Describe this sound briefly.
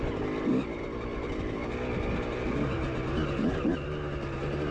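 Small-capacity two-stroke enduro dirt bike engines riding a rough off-road track.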